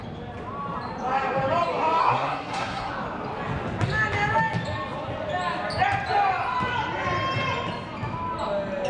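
A basketball bouncing on a hardwood gym floor during live play, with voices of players and spectators echoing in a large gym.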